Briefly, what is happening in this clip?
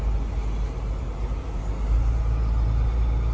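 In-cab running noise of a diesel box truck driving slowly.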